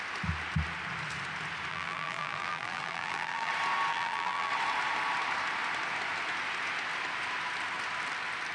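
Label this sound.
applause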